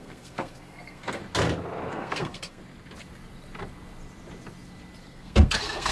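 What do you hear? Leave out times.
Knocks and clatters of a lawnmower being pushed into a car's open trunk.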